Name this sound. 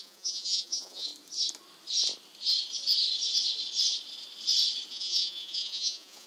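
animal calls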